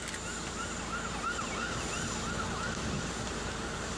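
Emergency-vehicle siren in a fast yelp, whooping up and down about three times a second over a steady low rumble of background noise.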